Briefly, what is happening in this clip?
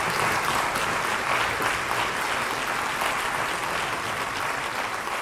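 The orchestra's final chord dies away in the hall's reverberation.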